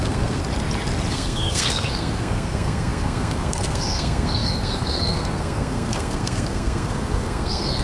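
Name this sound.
bird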